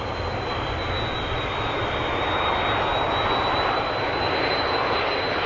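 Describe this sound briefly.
Airbus A330-302's two General Electric CF6-80E1 turbofans on landing approach: a steady jet rumble with a high fan whine.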